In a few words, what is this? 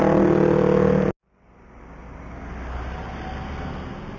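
vehicle engine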